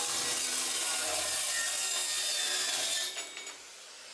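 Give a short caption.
Corded circular saw cutting through metal channel held in a vise.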